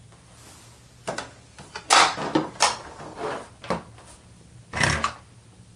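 Hard plastic clacks and knocks from the LEGO City Grand Prix Truck trailer (set 60025) as its hinged side wall is swung shut and the trailer is handled on a tabletop. About half a dozen sharp knocks come in a loose string, the loudest about two seconds in, with a short rattle near the end.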